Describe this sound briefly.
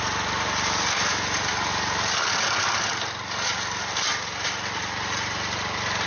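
Vezdekos TS 1000 walk-behind brush mower with its small petrol engine running steadily under load as its blades chop through dense brush and saplings, with irregular cracking and snapping of woody stems throughout.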